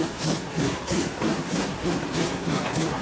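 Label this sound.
steam train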